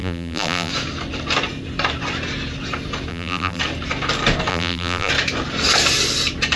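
Fingers picking, scratching and pressing at the cardboard door of an advent calendar: faint scrapes with small irregular clicks and taps of cardboard.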